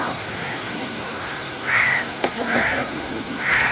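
A bird calls three times, faint, short harsh calls about a second apart in the second half, with a single sharp click between the first two.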